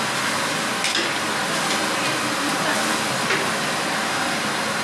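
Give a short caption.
Pork ribs sizzling on a hot round grill grate, a steady hiss, with a few sharp metallic clicks of steel tongs against the grate and ribs.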